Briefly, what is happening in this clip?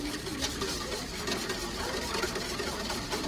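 Wire whisk beating eggs and milk in a stainless steel mixing bowl: a rapid, steady run of clicks and scrapes as the wires strike and drag against the metal.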